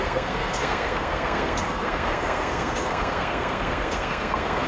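Shallow river water rushing steadily over a rocky riffle, with faint, short, high bird chirps now and then.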